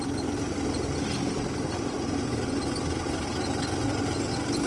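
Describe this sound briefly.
Passenger tricycle's motorcycle engine running steadily as it is ridden along the street.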